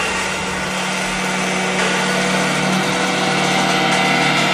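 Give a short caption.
Low sustained drone from a horror film score: a steady, buzzy hum that slowly grows louder, building tension.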